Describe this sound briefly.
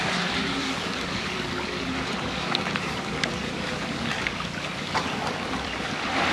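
Steady watery splashing and churning of a dense shoal of baby magur catfish at the pond surface, feeding on freshly scattered feed, with a few faint clicks.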